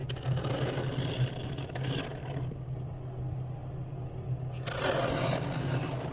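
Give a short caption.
White plastic scraper scraping thick frost off the inside walls of a freezer.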